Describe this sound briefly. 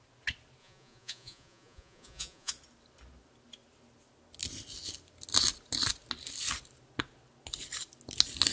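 Clear slime being handled and mixed with glitter and toppings in a glass dish: scattered sticky clicks and pops.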